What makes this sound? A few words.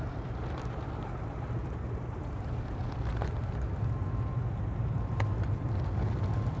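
outdoor ambience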